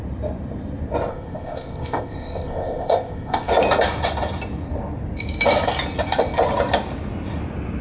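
Film trailer audio playing from computer speakers. It comes in short bursts of about a second each, with quieter gaps between them.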